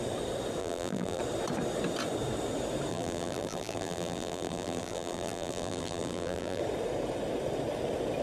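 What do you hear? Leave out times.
Canister gas camping stove burner running with a steady rushing sound.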